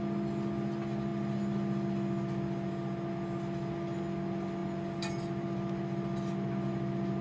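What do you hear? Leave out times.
Steady cabin drone of an Airbus A340-300 taxiing on its CFM56 engines at idle: a low hum with several held tones.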